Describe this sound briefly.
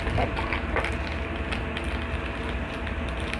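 Scattered soft clicks and rustles of handling, over a steady low rumble and a faint steady hum.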